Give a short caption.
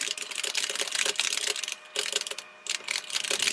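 Fast typing on the keyboard of an IBM PS/2 Model 25-286.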